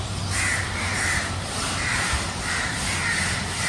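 A crow cawing over and over, short harsh calls about twice a second, over a steady low hum.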